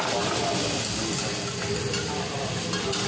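Food sizzling on a hibachi flat-top griddle, a steady hiss with a few sharp clicks over it.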